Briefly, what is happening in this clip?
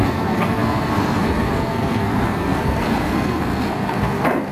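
Spinning fairground ride running.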